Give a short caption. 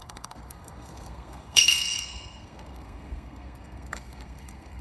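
Wood fire of split logs burning in a fire stand, with scattered crackles and pops over a low steady hiss.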